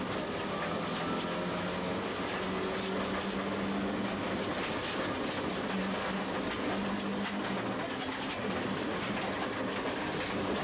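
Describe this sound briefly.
Rally car engine heard from inside the cabin, revving up and dropping back repeatedly as it is driven hard through the gears, over a constant rush of gravel road noise.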